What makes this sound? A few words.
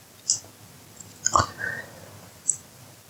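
computer mouse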